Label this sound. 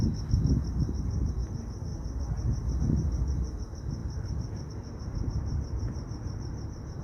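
cricket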